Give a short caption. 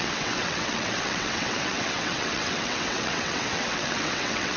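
Steady rushing of white water at Brooks Falls, even and unbroken.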